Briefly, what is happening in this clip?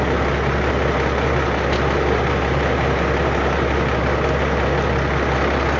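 Truck-mounted crane's engine running steadily while the boom hoists a cut section of eucalyptus tree.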